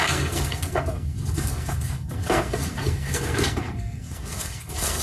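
Items being handled and set down on wire closet shelves: a few light knocks and rustles spread through, over a steady low hum.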